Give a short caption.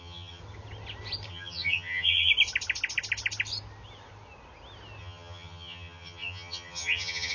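Common nightingale singing.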